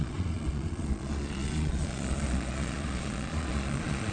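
A vehicle engine running steadily, a low, even drone with no change in speed.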